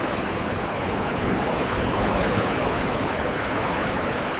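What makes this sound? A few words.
waves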